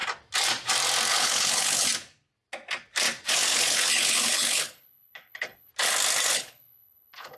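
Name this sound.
impact wrench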